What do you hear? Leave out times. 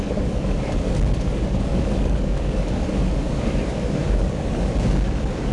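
Steady road noise inside a vehicle's cabin while driving on an unpaved dirt track: engine and tyres rumbling low.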